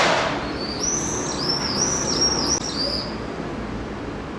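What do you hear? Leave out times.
Young gulls calling.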